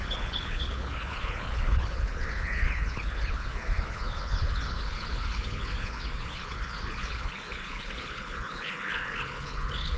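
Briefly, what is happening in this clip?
Wind gusting on the microphone, with small birds chirping and calling in the background.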